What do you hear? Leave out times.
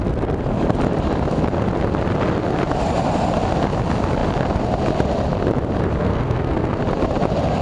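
Airflow rushing over the microphone of a camera mounted on a gliding RC sailplane: a steady low rumbling rush, with a higher rush that swells and fades several times.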